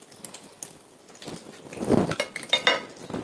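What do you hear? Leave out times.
Dishes and cutlery clinking over a faint sizzle of frying oil.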